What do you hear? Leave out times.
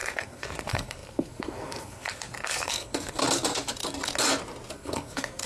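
Thin 0.3 mm stainless steel sheet strips handled on a tabletop.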